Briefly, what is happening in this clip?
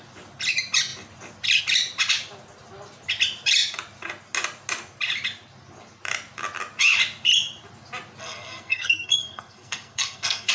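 Javan myna (jalak kebo) calling in full voice.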